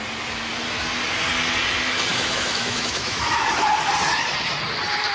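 Ford AU Falcon spinning 360s: engine held at high revs while the rear tyres spin and skid, the tyre noise building louder toward the middle.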